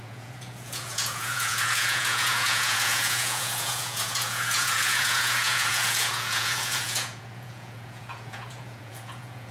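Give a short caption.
Tyco slot cars running on a plastic track.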